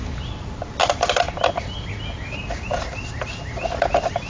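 A quick run of sharp clicks about a second in, and a short cluster again near the end, from hand tools and bolts being handled while a timing cover is bolted on. Between them a bird chirps over and over, short and repeated.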